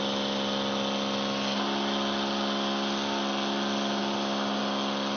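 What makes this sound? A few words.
pump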